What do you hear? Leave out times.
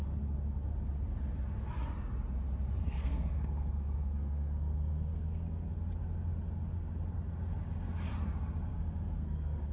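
Car engine and road rumble heard inside the cabin while driving, a steady low drone whose pitch shifts a few times as the car changes speed.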